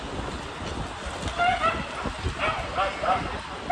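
A small dog yapping: a run of short, high barks starting about one and a half seconds in and repeating several times. Low street and traffic rumble runs underneath.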